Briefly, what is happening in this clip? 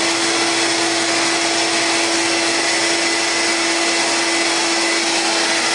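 Cordless stick vacuum cleaner switched on.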